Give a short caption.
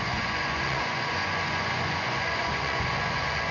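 Porter-Cable PCC621 20V cordless hammer drill boring into a concrete beam with a half-inch masonry bit: the motor runs under steady load with a whine over the grinding of the bit.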